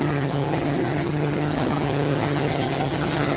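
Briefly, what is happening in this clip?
Sportsman dirt modified race cars running laps on a dirt oval, heard as a steady, blended engine drone of several cars with no single car standing out.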